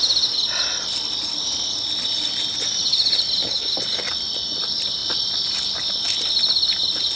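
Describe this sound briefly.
A steady night chorus of insects, crickets chirping.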